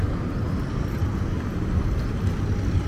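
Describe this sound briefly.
Road traffic.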